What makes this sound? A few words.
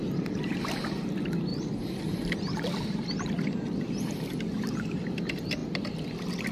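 water splashing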